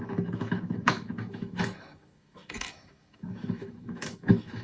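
Steel strings of a Fender DG60CE acoustic guitar being loosened by hand, the slack strings buzzing and rattling low, with several sharp clicks of handling and a brief quiet pause near the middle.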